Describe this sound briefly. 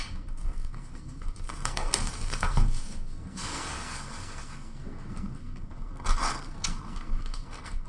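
Plastic shrink-wrap torn off a sealed box of hockey trading cards, the cardboard box opened and its foil card packs handled: scattered tearing, crinkling and rustling.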